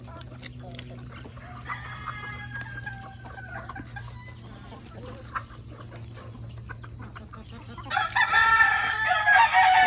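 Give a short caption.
Chickens calling: roosters crowing several times with clucking between.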